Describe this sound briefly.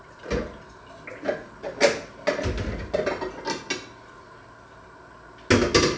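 Dishes being washed by hand: ceramic plates and metal pots clinking and clattering at irregular intervals, with water sloshing in the sink in between.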